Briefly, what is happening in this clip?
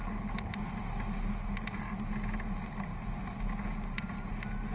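Steady wind rushing over the microphone of a camera mounted on a hang glider in flight. A flight variometer beeps faintly through it in several stretches, its beeps gliding up and down in pitch with the rate of climb.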